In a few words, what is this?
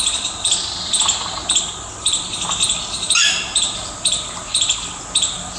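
birds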